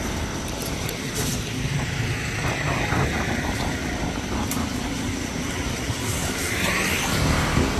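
A low, steady engine rumble that swells about a second in and again near the end, with a run of light clicks in between.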